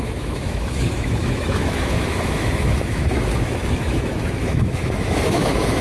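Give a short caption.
Small sea waves lapping and washing over a rocky shore, with wind buffeting the microphone.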